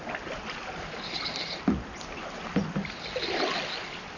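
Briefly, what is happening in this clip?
Creek ambience.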